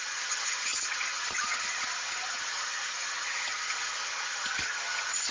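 Scattered light clicks and taps of a hard steel brake line being handled and pressed into place along a truck frame, with a short scraping rustle about five seconds in.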